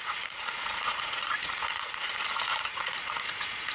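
Small irregular clicks and scraping of plastic and sheet metal as a screwdriver pries at the snap-fitted black plastic frame inside a car radio navigation head unit.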